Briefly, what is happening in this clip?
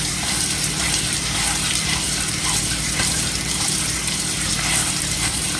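Butter and sugar sizzling and bubbling steadily in a nonstick frying pan as they caramelize, stirred with a silicone spatula.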